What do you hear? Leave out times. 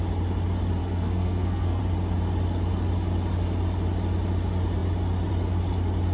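A Metrolink commuter train standing at the platform, running with a steady low hum.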